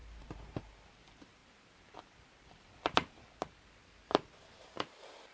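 A cat batting and pawing at a lace curtain: a handful of soft, sharp clicks and taps in a quiet room, the loudest coming a little past the middle.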